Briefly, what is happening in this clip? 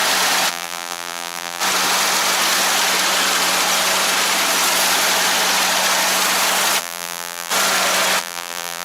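Rice combine harvester running steadily while reaping standing rice: its engine and cutting header make a loud, continuous mechanical drone over a constant low hum.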